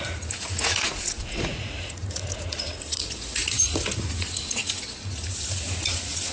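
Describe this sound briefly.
Scattered quiet rustles, crinkles and short sharp clicks as an Italian greyhound takes a treat and a toy from a hand and moves about on carpet.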